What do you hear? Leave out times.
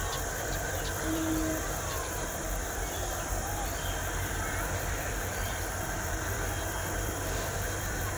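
Low, steady rumble of two CC 205 diesel locomotives heading a long coal train as it approaches, under a constant high insect buzz and a few faint bird chirps.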